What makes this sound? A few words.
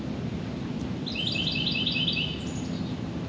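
bird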